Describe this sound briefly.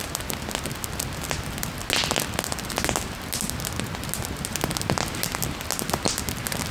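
Campfire crackling, with many sharp pops as the burning wood throws sparks.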